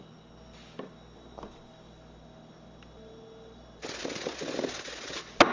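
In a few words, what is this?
spice jar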